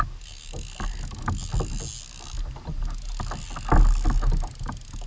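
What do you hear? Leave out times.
Water slapping against a kayak hull as it rocks on the sea.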